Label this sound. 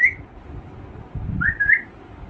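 whistle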